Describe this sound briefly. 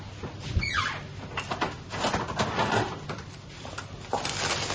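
Bowl of dough being handled and covered with cling film.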